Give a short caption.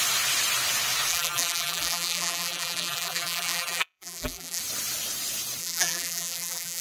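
Spice paste sizzling in hot mustard oil in a karahi as a wooden spatula stirs and scrapes it: the masala being fried down after a splash of water.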